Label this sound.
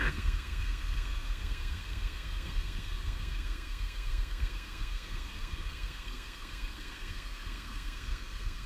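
creek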